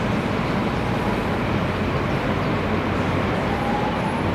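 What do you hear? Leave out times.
A pair of German diesel-hydraulic locomotives, a DB class 215 and a class 212, running coupled together and pulling away over the station tracks: a steady low diesel-engine rumble with a constant hum.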